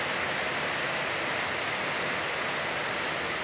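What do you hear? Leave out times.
Heavy, constant rain falling, a steady hiss that does not let up.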